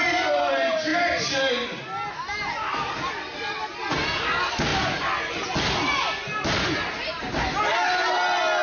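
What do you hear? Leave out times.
Small crowd shouting and cheering.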